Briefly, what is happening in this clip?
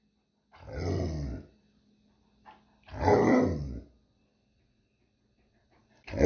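Alaskan Malamute 'talking'.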